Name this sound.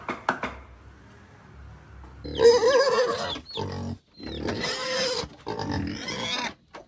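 knocking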